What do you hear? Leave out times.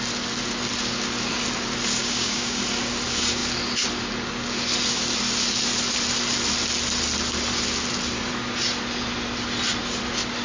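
Long-handled shovel digging in garden soil.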